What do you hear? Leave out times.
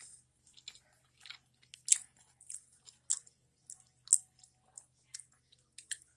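A person chewing a mouthful of peanut butter cupcake close to the microphone: irregular wet mouth clicks and smacks, with no speech.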